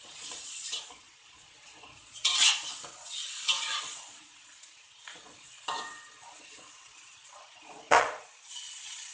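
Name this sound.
wok stirring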